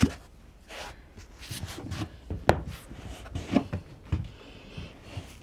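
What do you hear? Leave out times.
Clatter of kitchen work: irregular knocks, taps and scrapes of wooden and metal utensils, dishes and pans being handled.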